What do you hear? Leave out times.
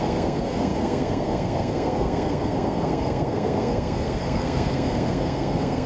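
Heavy wind buffeting on the microphone of an action camera riding at road speed, a loud steady rumble with engine and road noise underneath.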